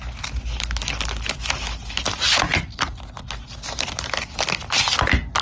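Plastic wrapping on a pack of game cards crinkling and tearing as it is pulled open by hand: a run of irregular crackles, with louder crackles about two and a half seconds in and near the end.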